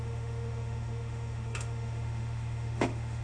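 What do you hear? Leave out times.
Thick curry masala sizzling in a nonstick frying pan while being stirred with a wooden spatula, over a steady low hum.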